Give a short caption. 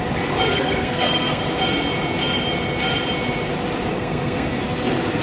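Steady machinery noise in a factory.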